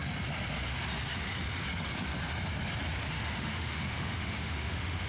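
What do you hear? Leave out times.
CSX freight train's cars rolling past close by: loud, steady noise of steel wheels on rail.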